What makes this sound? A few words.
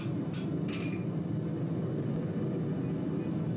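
hammer on anvil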